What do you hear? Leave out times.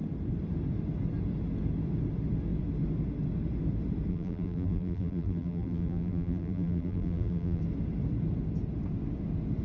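Steady low drone of a Boeing 737-800 in flight, heard inside the passenger cabin: engine noise and airflow over the fuselage, unchanging throughout.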